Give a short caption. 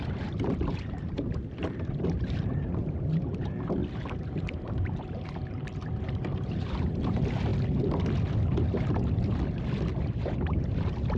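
Water sloshing and splashing around a kayak, with scattered knocks and clicks of gear being handled on board and wind buffeting the microphone.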